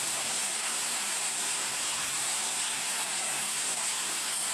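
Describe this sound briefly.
Steady rain falling on wet pavement and parked cars: a continuous even hiss, with a few faint ticks of drops.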